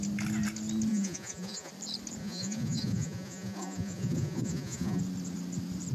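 Low, drawn-out animal calls, some held and some rising and falling, over a steady run of faint high chirping from insects or birds.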